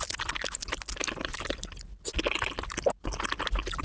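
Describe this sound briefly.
Close-miked eating sounds of burgers and fried chicken played back at several times normal speed: a fast, continuous stream of chewing, crunching and wet mouth noises.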